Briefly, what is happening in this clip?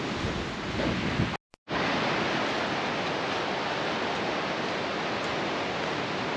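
Rocky mountain stream rushing steadily over stones, an even, unbroken water rush.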